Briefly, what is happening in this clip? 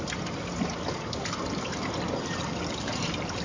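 Small artificial waterfall: water trickling down a rock face and splashing steadily into a pool, with many small drips and splashes throughout.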